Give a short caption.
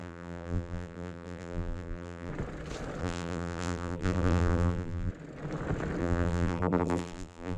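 Rigid fat bike rolling over a rocky trail: knobby tyres rumbling and the bike knocking and rattling over rocks.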